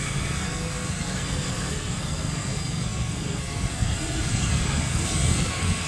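Diesel locomotive engine running with a steady low rumble, swelling a little past the middle.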